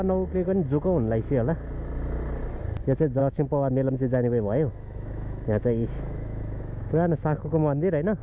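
A person talking in several bursts over the steady low running of a motorcycle engine while riding.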